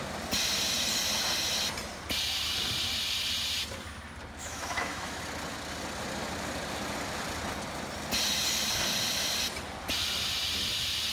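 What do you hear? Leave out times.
Palletizing robot at work.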